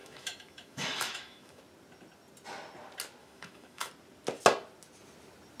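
Handling noises from a clear acrylic stamp block and a rubbery TPU stamp being worked on a sheet of paper over a table: scattered clicks and knocks, with a short paper rustle about a second in. The loudest is a sharp double knock about four and a half seconds in, as the acrylic block is set down.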